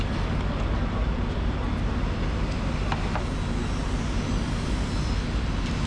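Steady low rumbling background noise, like machinery or traffic, with a faint click about three seconds in.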